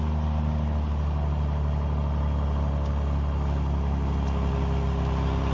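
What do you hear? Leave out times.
Six-cylinder piston engine of a Piper PA-32 Cherokee Six catching on start-up and settling into a steady run, heard from inside the cockpit.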